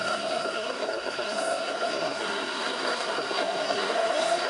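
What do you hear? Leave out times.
Peanut butter colloid mill running: a steady, loud machine noise with several high, unchanging tones from the motor and grinding head.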